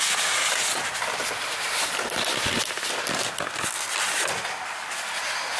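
Irregular light clicks, scrapes and rustling of hand work on the engine's cam seal bores: a gloved hand and shop towel wiping and handling parts against the metal of the head, with a few sharper knocks in the middle.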